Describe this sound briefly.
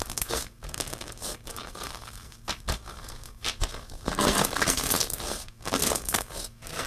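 Slime being squeezed, folded and poked by hand close to the microphone, giving dense, continuous crackling and crinkling pops.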